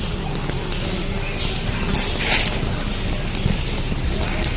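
Dry coconut palm fronds catching fire, just lit with camphor: faint crackling and ticking, with two short louder rustles about two seconds in.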